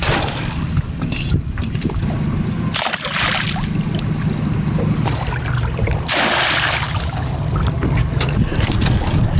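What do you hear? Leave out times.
Water sloshing and splashing around a small aluminium boat, with wind buffeting the microphone. A few louder splashes.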